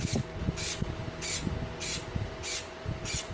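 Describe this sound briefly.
Juvenile red-crested cardinal begging.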